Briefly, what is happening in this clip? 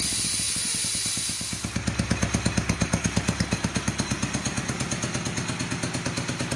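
A small sawmill's engine running steadily with an even, fast pulse.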